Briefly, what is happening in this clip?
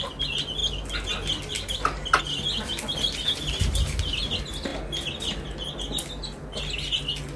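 A brood of young chicks peeping nonstop in a rapid, high chatter while a mother hen clucks now and then, with light pecking taps on the feed tray, over a steady low hum.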